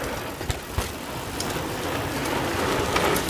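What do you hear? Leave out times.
Mountain bikes riding past on a dirt trail: a steady hiss of tyres on dirt with scattered clicks and rattles, growing louder as the riders approach.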